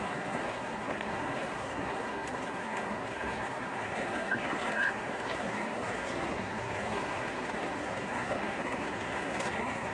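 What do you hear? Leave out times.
ALCO RS3 diesel locomotives running at low throttle as they pull a passenger train slowly along, a steady rumble and hum.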